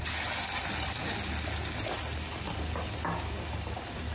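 Red-marinated chicken kebab pieces deep-frying in hot oil in an aluminium kadai: a piece is dropped in about a quarter second in and the oil breaks into loud sizzling that carries on, with two light clicks about three seconds in.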